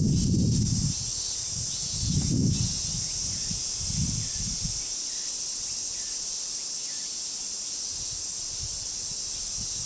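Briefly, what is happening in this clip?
A steady, high-pitched chorus of cicadas.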